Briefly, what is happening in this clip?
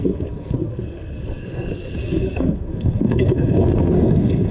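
Underwater sound of scuba breathing.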